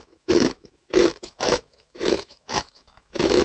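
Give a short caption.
Pieces of hard frozen coloured ice being bitten and chewed close to the microphone.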